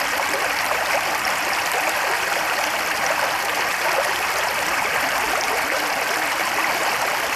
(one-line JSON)
{"title": "River Poltominka-noise trees, White Sea, Russia - River Poltominka-noise trees", "date": "2014-06-10 22:06:00", "description": "River Poltominka-noise trees.\nРека Полтоминка, шум воды на перекатах, шум деревьев при порывах ветра.", "latitude": "65.19", "longitude": "39.96", "altitude": "4", "timezone": "Europe/Moscow"}